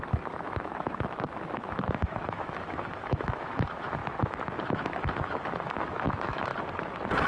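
Rain falling, with drops tapping irregularly close to the microphone, several a second, over a steady hiss. A louder steady noise comes in near the end.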